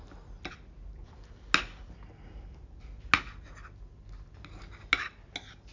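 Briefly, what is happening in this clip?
Metal cutlery clinking and scraping against plates as people eat, with a handful of sharp, irregularly spaced clinks.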